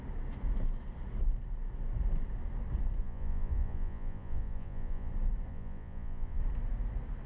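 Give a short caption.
Low, steady rumble of a car driving on pavement.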